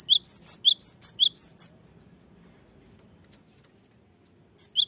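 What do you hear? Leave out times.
Cinereous tit (gelatik batu) singing.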